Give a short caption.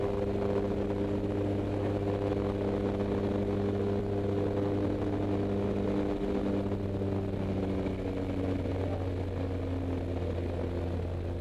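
Jump plane's propeller engines droning loudly inside the cabin, over a steady rush of air noise.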